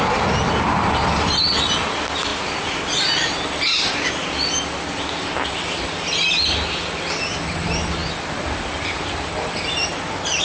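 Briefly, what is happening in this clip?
Birds chirping and calling on and off, mostly short high chirps.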